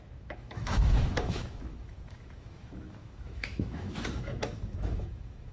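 Small metallic clicks and light knocks of a hand tool working at a motorcycle's rear brake caliper, with one louder thump about a second in.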